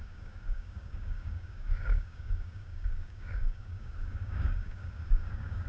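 Wind buffeting the microphone, an uneven low rumble, with a few faint short sounds about two, three and a half, and four and a half seconds in.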